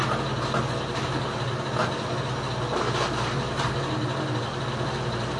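A steady low appliance hum, with a few soft scrapes and knocks of an ice cream scoop digging into a tub and against a stainless steel milkshake cup.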